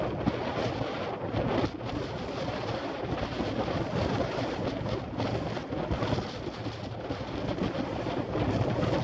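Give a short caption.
Wind rushing over the microphone of a camera on a road bike moving at about 25 mph: a loud, steady noise with brief dips.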